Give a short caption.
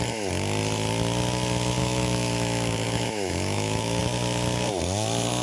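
Stihl MS 381 two-stroke chainsaw ripping lengthwise through a meranti log.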